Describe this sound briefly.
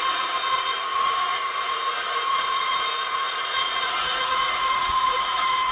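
Handheld circular saw starting up and cutting steadily through an OSB panel along a guide jig, holding an even pitch for the whole pass. The blade is a little dull, which the owner says leaves a lot of tearout in the cut.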